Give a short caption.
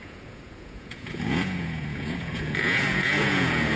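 Several vintage dirt bike engines revving hard at once as a row of riders launches off a race start line, their pitches wavering as they accelerate.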